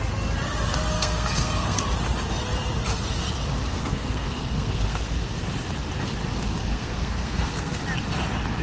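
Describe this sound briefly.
Steady city road traffic noise, a constant low rumble with no single vehicle standing out.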